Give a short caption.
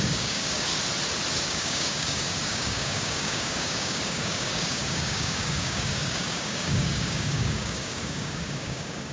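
Steady rain hissing.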